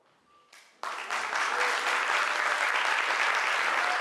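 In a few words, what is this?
applause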